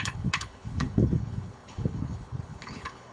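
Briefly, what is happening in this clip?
Irregular clicks, taps and dull knocks of plastic and metal parts being handled and fitted by hand on a four-stroke brush cutter engine during reassembly.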